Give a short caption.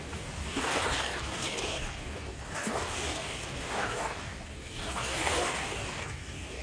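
Sea waves washing onto a rocky shore.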